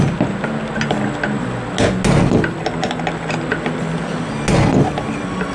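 Claw hammer striking a punch against a stubborn roll pin in a VW Beetle pedal assembly, a sharp metal-on-metal clank with each blow. One blow comes at the start, three quick ones about one and a half seconds in and two near the end, with lighter taps between. The pin is not coming out.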